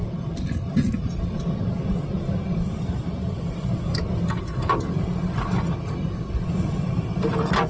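Steel wolf traps being boiled in a barrel of baking-soda water, over a steady low rumble. Sharp metal clinks come about five seconds in, and louder near the end as the traps are lifted out of the barrel on a wire.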